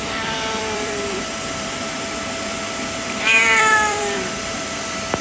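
A cat meowing twice, each call falling in pitch: a faint meow about half a second in, then a louder, longer one midway from the grey-and-white folded-ear cat.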